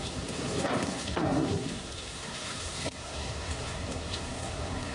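Vinegar barbecue sauce sizzling on smoked pork butts on a hot smoker grate: a steady crackling hiss over a low hum, with two brief louder sounds a little over half a second in.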